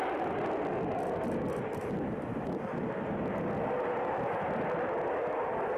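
Airplane engines running loud and steady: a continuous rushing noise with a faint drifting tone.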